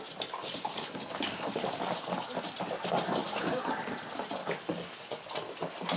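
Claws of eight-week-old Cardigan Welsh corgi puppies clicking and scrabbling on a hardwood floor as they run and play: a quick, irregular stream of small taps.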